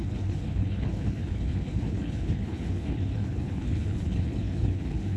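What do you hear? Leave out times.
Steady, low cabin noise of a jet airliner in flight: engines and rushing air, unchanging throughout.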